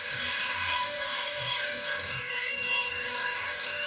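CNC wood router machine giving off a steady high-pitched whine made of several held tones, over a low, uneven rumble.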